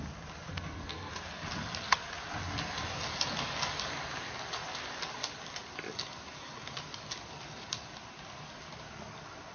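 HO-scale KATO EF81 electric locomotive with Koki 50000 flatcars running on KATO Unitrack: a soft running rumble with irregular sharp clicks as the wheels cross rail joints and turnouts. The clicks thin out near the end as the train moves away.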